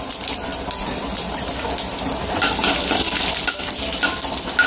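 Mustard seeds and urad dal frying in hot oil in a kadai for a tempering: a steady sizzle with scattered sharp crackles and pops. A steel ladle stirs through the pan.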